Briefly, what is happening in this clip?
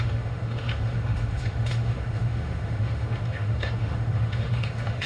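Dishes and utensils clinking on a table during a meal eaten by hand: scattered light clicks.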